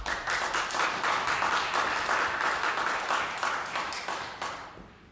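Audience applauding, the clapping starting abruptly and then fading out about four and a half seconds in.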